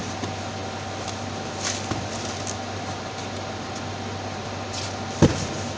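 Forklift running with a steady hum, with a few light clicks and one sharp knock near the end.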